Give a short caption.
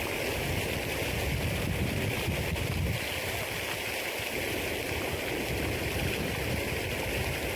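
Wind blowing across the microphone by an open pond.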